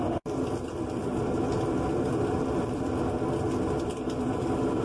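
Steady machine running noise, broken by a brief cut to silence about half a second in.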